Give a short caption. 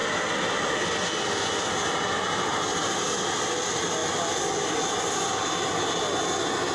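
Airbus A330-300's Rolls-Royce Trent 700 turbofans running at low power as the airliner taxis, a steady jet rush with a high whine over it.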